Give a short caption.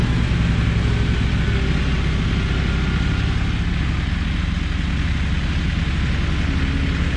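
Farmtrac 60 diesel tractor engine running steadily under load as the tractor works dirt with its blade, getting louder as it comes closer.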